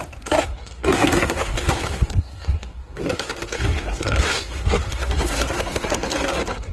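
Plastic wrapper crinkling and rustling in irregular bursts as a new spool of baler twine is unwrapped and loaded into a round baler's twine box.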